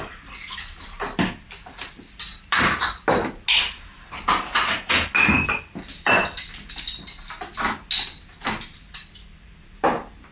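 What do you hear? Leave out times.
Glass bottles and metal tools clinking and knocking as they are handled during home-brewed beer bottling. The knocks are scattered and irregular, some with a short bright ring, over a faint steady low hum.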